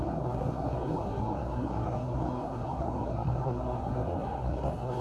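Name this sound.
rumble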